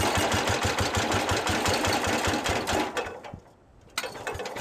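Cub Cadet 107's Kohler K-241 ten-horsepower single-cylinder engine being cranked over on a cold start with the choke on, turning over with a fast, even chugging but not yet catching. The cranking dies away after about three and a half seconds, and a second attempt starts abruptly about a second later.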